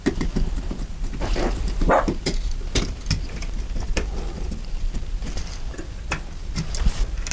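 Scattered light clicks and short scrapes of hand wiring at a dimmer switch: a screwdriver working the terminal screws and copper wires being bent into place.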